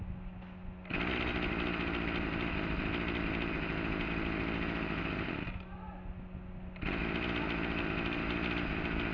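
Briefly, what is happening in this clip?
Small two-stroke engine of a Tanaka 24cc brush cutter running at high revs.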